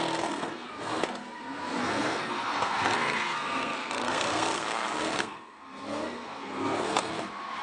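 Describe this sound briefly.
Cars doing donuts: engines revving up and down again and again, with tyres squealing and skidding on the pavement.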